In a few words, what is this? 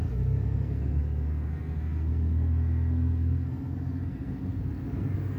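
vehicle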